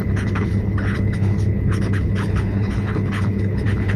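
Felt-tip marker scratching across paper in short, quick strokes as capital letters are written.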